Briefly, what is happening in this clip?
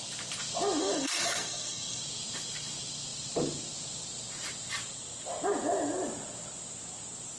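Metal clicks and knocks from a pump shotgun's barrel and magazine tube being worked together.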